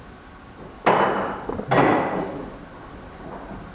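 Two sharp knocks about a second apart, each ringing on briefly as it fades.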